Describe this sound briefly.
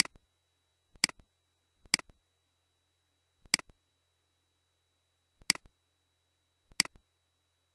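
Computer mouse clicking.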